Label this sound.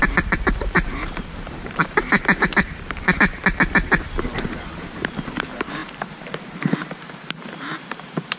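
duck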